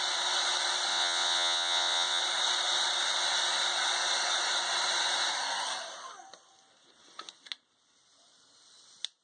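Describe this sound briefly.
Conair handheld hair dryer blowing on its hottest setting, a steady rushing whir with a faint hum, heating a pill-bottle label to soften the adhesive.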